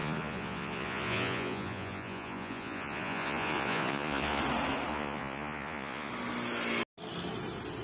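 Road traffic passing close by: motorcycle engines at first, then a small truck whose engine and tyre noise swells to a peak about four seconds in and fades away. The sound breaks off abruptly near the end, then lighter traffic noise goes on.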